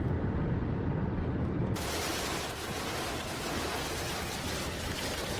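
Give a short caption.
Steady low road and engine rumble inside a car at highway speed.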